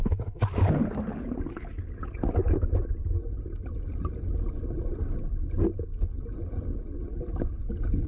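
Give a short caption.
Water splashing and sloshing around a small fishing boat, with scattered knocks and a faint steady hum under a constant low rumble.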